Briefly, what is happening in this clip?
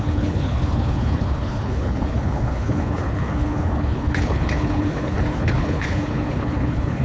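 Steady low rumble of road traffic on the elevated highway overhead.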